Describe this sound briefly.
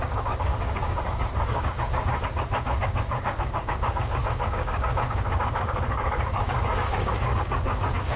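QJ class steam locomotive hauling a freight train, its exhaust beating in fast, steady chuffs that grow slightly louder as it approaches.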